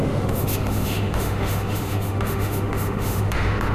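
Chalk writing a word on a chalkboard: a scatter of short taps and scratches as the letters are formed.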